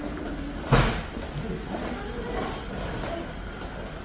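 One loud, sharp thump about a second in, over a steady murmur of faint, indistinct voices.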